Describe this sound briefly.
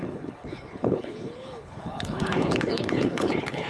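Shouting voices at a youth soccer match.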